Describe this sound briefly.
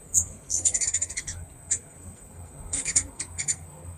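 Hummingbirds chipping and chattering around feeders, as in squabbling over the feeders.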